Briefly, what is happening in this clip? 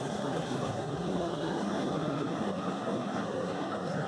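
Maruti Suzuki Esteem's engine idling steadily during an HHO engine carbon-cleaning treatment, with a low even hum.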